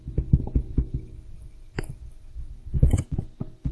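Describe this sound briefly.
Stylus writing on a tablet.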